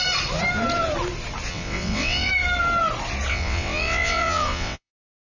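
Cat meowing repeatedly, about four drawn-out meows that rise and fall in pitch. The sound stops abruptly about four and a half seconds in.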